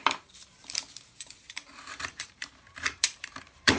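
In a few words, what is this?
knife whittling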